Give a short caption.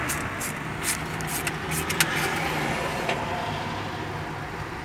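Scattered sharp plastic clicks and taps as the Ford Raptor's steering-wheel switch bezels and trim pieces are handled and unclipped.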